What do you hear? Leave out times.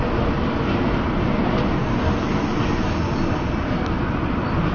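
Düsseldorf Airport SkyTrain, a suspended monorail car, running steadily along its overhead track beam, heard inside the cabin as an even running noise from its rubber-tyred bogies.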